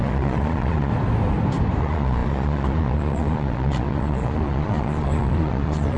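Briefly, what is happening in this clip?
Steady low outdoor rumble of background noise, with a few faint ticks.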